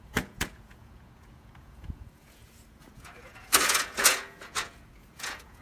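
Plastic window trim being pressed by hand and snapped onto the window frame: two sharp clicks at the start, then a quick run of clicks and knocks about four seconds in, and a few more clicks after.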